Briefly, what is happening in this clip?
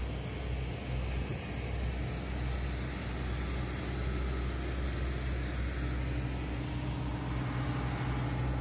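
Diesel engines of asphalt-paving machinery running: a steady, deep engine drone from the paver, its tipper truck and a road roller.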